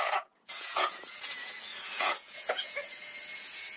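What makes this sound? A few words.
impact driver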